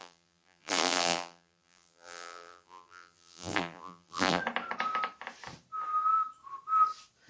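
Objects being handled and knocked about close to the microphone: a loud clatter about a second in, a quick run of rattling clicks around four to five seconds in, then a few short, high, steady notes.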